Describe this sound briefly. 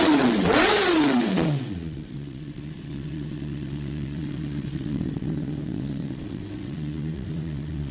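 Suzuki GSX-R1000 K7's inline-four engine, loud through a carbon Scorpion exhaust with the baffle removed: revved hard several times in quick succession.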